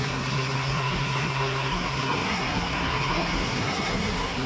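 An engine running steadily at idle: a low, even hum over a wash of outdoor noise.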